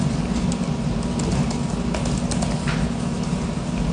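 Classroom room tone: a steady low hum with scattered faint taps and clicks.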